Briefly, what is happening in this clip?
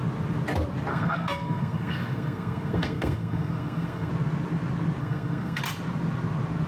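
Microwave oven door being handled: a handful of sharp clicks and clunks.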